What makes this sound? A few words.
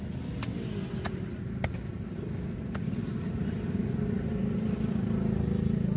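road traffic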